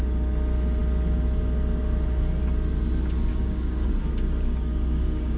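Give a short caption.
Volvo excavator's diesel engine running steadily from inside the cab while the bucket digs and lifts soil: a constant low drone with steady tones above it and a few faint clicks.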